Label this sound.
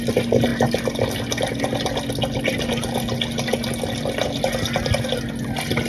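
pouring water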